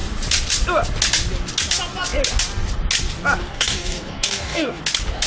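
Bundle of shaved bamboo sticks striking in sharp, irregular cracks, several a second: a pencak silat body-hardening (pengerasan) drill.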